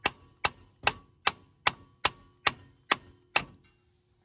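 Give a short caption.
About a dozen hammer taps on the front CV axle of a Kawasaki Mule 3010, driving it out of the wheel hub.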